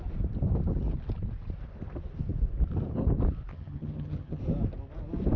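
Wind buffeting the microphone, with water sloshing against the hull of a small fishing boat drifting at sea.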